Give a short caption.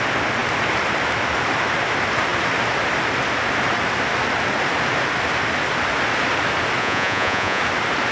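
Rain falling steadily on the leaves of trees, an even, unbroken wash of noise.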